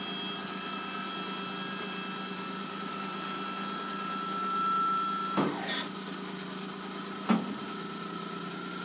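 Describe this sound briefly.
Suzuki Carry dump truck's F6A three-cylinder engine running with the hydraulic tipper pump engaged, raising the dump bed, with a steady high whine over the engine.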